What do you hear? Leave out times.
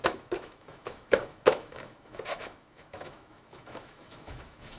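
Panini football trading cards and their foil pack wrappers being handled: quiet scattered clicks and rustles as cards are slid and flipped.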